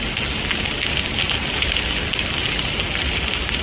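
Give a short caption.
Crackling ambient sound track.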